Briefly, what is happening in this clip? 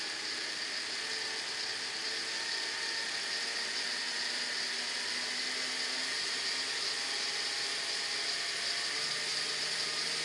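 Homemade ion thruster running on its high-voltage supply, with corona discharge at the electrodes.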